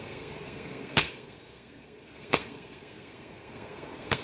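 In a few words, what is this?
knocks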